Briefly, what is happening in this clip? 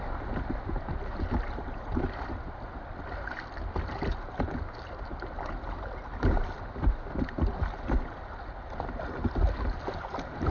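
Fast-flowing river water rushing and lapping around an inflatable kayak drifting through riffles.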